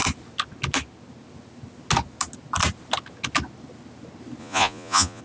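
Computer keyboard keystrokes: scattered single clicks and small clusters of clicks a second or so apart, as grade values are entered with keyboard shortcuts (copy, paste and fill-down).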